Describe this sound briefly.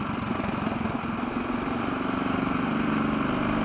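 Mini bike's small engine running as it rides along, its pitch stepping up and down with the throttle.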